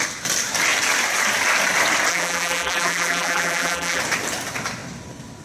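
Audience applauding in a large hall, beginning at once and dying away about five seconds in.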